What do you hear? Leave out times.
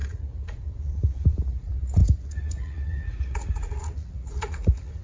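Scattered small metal clicks and taps as a scope ring is set onto a rifle's Picatinny rail and moved along it, over a steady low hum.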